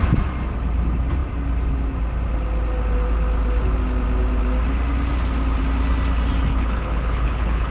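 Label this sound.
excavator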